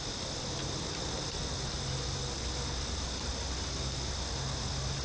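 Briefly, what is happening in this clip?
Insects chirring steadily in a high, even drone.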